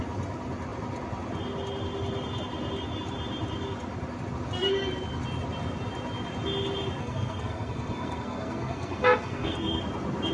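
Road traffic heard from an open-sided auto-rickshaw: a steady engine and road rumble with vehicle horns honking, several held for a second or two. There is a short sharp beep about nine seconds in.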